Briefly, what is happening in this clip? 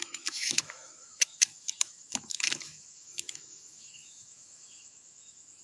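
Two rifle shots, each a single sharp crack.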